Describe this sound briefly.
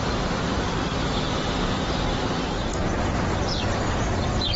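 Small birds chirping over faint steady background noise.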